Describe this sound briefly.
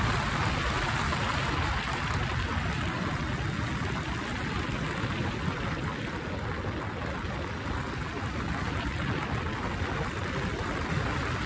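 Motorcycle riding at road speed.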